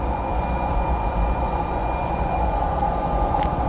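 Steady hum and hiss of the aircraft's auxiliary power unit (APU) running after engine shutdown, heard inside the cockpit, with a thin steady whine over it. A faint click about three and a half seconds in.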